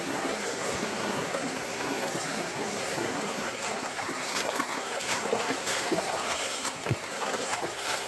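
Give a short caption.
Irregular splashing in shallow river water as a stingray thrashes at a person's legs.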